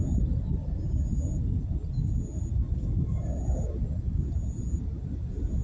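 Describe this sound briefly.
Outdoor wind rumbling unevenly on the microphone.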